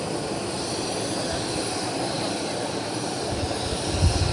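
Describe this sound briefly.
Steady noise of a jet aircraft engine running, with a faint high whine.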